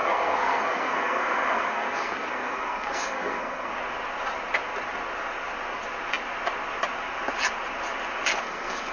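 Steady outdoor background noise that slowly fades, with four sharp clicks in the second half.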